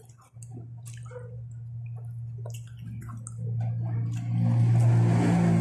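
A motor hum that swells over a few seconds, with a rushing noise at its loudest, then stops.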